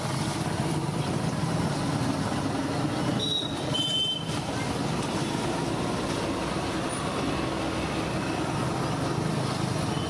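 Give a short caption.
Batter-coated green chillies (mirchi bajji) sizzling and bubbling steadily in a kadai of hot oil over a gas burner.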